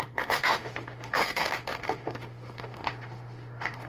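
Small printed plastic wrapper being torn open and crinkled by hand to free a miniature collectible, in a few short tearing rustles with light clicks of plastic.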